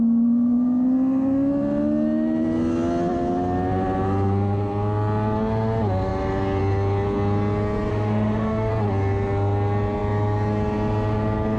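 A Suzuki sportbike's inline-four engine, heard from onboard, accelerating hard through the gears. Its pitch climbs steadily and drops sharply at upshifts about six and nine seconds in.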